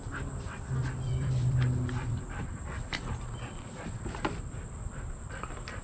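Crickets chirring steadily and high, with a low drawn-out hum for about a second and a half starting about a second in, and a few light clicks.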